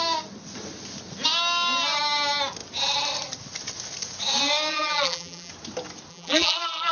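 Zwartbles sheep, lambs and ewes, bleating, with a call every second or two and some calls overlapping.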